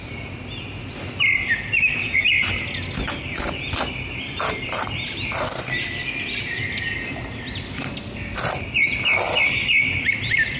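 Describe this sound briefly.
A small spatula scraping and scooping into damp sand in short strokes, with songbirds chirping several times in quick trills in the background.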